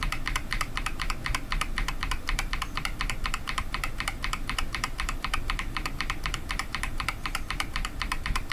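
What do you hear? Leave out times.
Fast typing on KTT Kang White linear switches in a KBD67 Lite keyboard with an ABS plastic case and a polycarbonate plate: a dense, even run of keystroke clacks.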